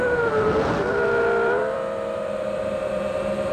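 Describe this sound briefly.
FPV quadcopter's brushless motors and propellers whining, recorded by the DJI Action 2 camera mounted on the quad, with wind rushing over its microphone.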